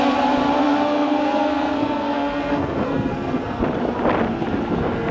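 Legends race cars' motorcycle engines running on the oval, a steady drone whose pitch slides slowly down. About two seconds in, the engine note fades into a rougher, noisier sound.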